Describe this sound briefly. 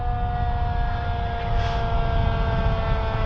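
Fire truck's mechanical Q siren winding down.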